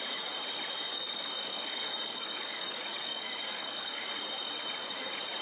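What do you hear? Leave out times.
Steady, high-pitched chorus of insects: a continuous drone holding several shrill tones at once, unchanging throughout.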